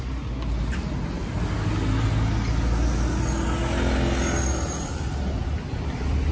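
A motor vehicle passing close by on a street, engine and tyre noise swelling to its loudest about halfway through, then easing off, over a steady low traffic rumble.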